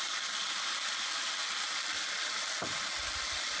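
Lemon-and-mustard dressing sizzling steadily on green beans in a hot cast-iron skillet, just after being poured into the pan. One sharp click partway through.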